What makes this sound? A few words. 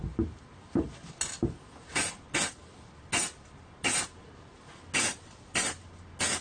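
spray can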